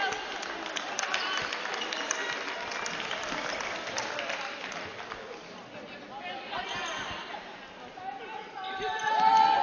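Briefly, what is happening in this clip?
Indoor basketball arena ambience during a stoppage for free throws: scattered voices and crowd chatter echoing in the hall, with a basketball bouncing on the hardwood floor.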